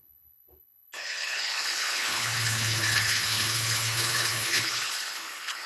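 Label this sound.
power tool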